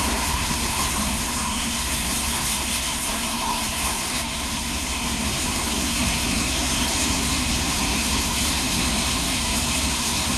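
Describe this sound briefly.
A band sawmill runs steadily with a constant low machine drone while its blade rips sengon planks lengthwise.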